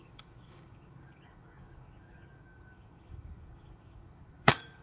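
One moderated shot from a Benjamin Marauder semi-automatic .22 regulated PCP air rifle fitted with an aftermarket moderator: a single sharp crack near the end with a brief ring-off. Most of the report comes from the hammer striking the valve rather than from the muzzle. There is a light click near the start and faint birdsong throughout.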